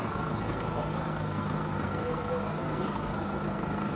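A motor vehicle engine idling steadily, with faint voices of men talking over it.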